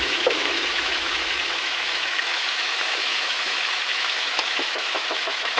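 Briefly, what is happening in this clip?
Chicken pieces and potato chunks sizzling steadily in hot oil in a metal kadai, with scattered clicks of a spatula against the pan. The sizzle slowly weakens.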